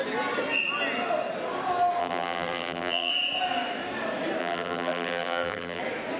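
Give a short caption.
Indistinct chatter of many voices echoing in a large gymnasium.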